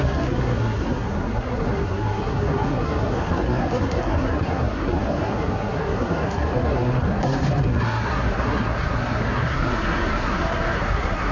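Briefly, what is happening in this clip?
Road traffic on a multi-lane city street.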